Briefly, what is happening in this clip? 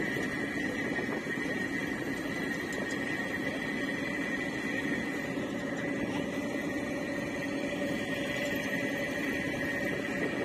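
A boat's engine droning steadily with a constant high whine on top, over the rush of river water along the hull.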